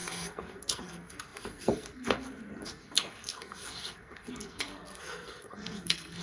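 Close-up eating sounds: wet chewing and lip smacks, and fingers squishing rice into fish curry, with scattered sharp clicks.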